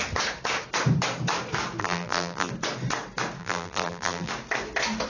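Hands clapping in a steady, quick rhythm, about five or six claps a second.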